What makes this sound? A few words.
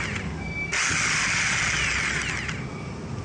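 jigsaw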